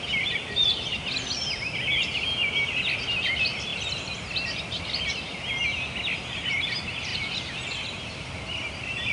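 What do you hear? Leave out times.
Chorus of frogs: a continuous dense mass of short high chirping calls.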